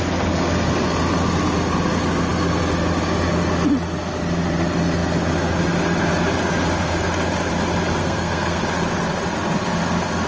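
Kubota DC-93 rice combine harvester's diesel engine running steadily while cutting and threshing rice: a loud, even drone.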